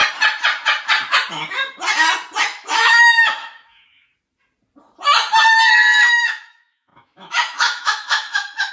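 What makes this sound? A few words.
macaw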